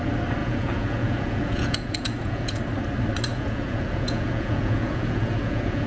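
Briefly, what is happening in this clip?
Steady low mechanical hum.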